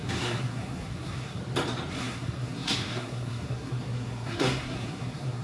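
Three sharp knocks, spread over a few seconds, with softer scraping sounds, over a steady low hum.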